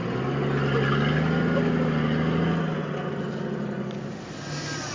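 Ford F-150 pickup's engine revving up under load as the truck climbs over a rock ledge, then easing off about three seconds in.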